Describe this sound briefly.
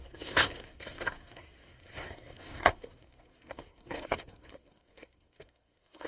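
Foil wrapper of a 2021 Bowman baseball card pack being torn open and crinkled by hand, in a series of short rips and crackles.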